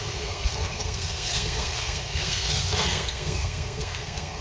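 Chopped red peppers and onions sliding out of a nylon straining bag into a pot of vinegar brine just coming to a boil, with a steady hiss from the bubbling liquid and a couple of louder swells as the vegetables go in.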